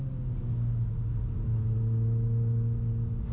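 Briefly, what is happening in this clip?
Hyundai i20 N's 1.6-litre turbo engine heard from inside the cabin, pulling hard through the gears of its six-speed manual.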